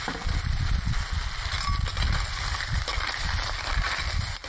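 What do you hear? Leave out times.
Snails in their shells sizzling in a pan of chili sauce, with the shells clicking and clattering as they are tipped in and stirred with a metal spoon.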